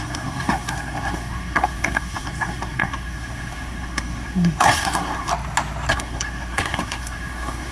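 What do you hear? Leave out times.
Small plastic clicks and rattles of wiring connectors and cables being handled and unplugged inside a Tesla Model S rear door.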